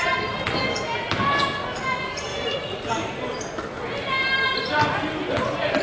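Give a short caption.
Basketball dribbled on a hardwood gym floor during play, with the thuds of the bounces among voices calling out, in a large echoing gym.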